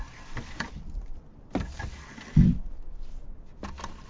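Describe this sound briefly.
Leaves and debris being cleared out of a gutter by hand: scattered sharp knocks and clicks against the gutter, with several stretches of scraping and rustling.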